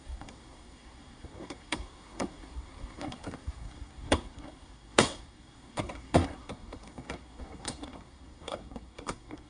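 Plastic body panel of a Yamaha TMax 500 scooter being worked by hand at its clips: an irregular series of clicks, snaps and knocks as the tabs catch and the plastic flexes against the frame, the loudest few near the middle.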